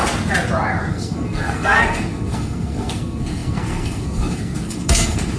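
Two sharp knocks, one just after the start and a louder one a little over four and a half seconds in, over a steady low hum, with faint murmured speech in between.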